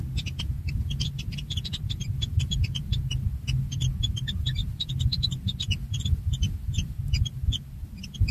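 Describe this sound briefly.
Nestling birds begging.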